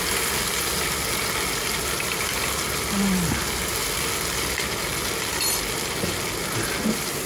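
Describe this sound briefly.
Chopped cherry tomatoes sizzling steadily in hot oil in a frying pan, with a few light clicks of a metal spoon against the pan as they are stirred.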